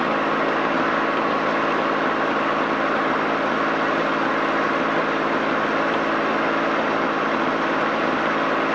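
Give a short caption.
Sawmill machinery running steadily: the power unit and headsaw working as a log is sawn on the carriage.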